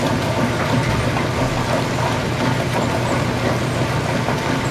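Steady rain falling, with irregular raindrop ticks scattered through it and a steady low hum underneath.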